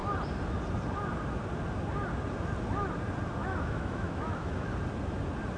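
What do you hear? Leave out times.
Steady low rumble of distant city traffic.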